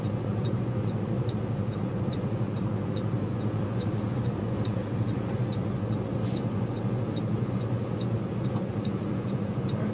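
Vehicle engine idling steadily from inside the cab, with a turn-signal relay ticking evenly about two and a half times a second. A short hiss about six seconds in as a car passes.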